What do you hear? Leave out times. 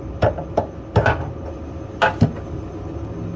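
Eggs being set into a glass baking dish, their shells tapping against the glass and against each other.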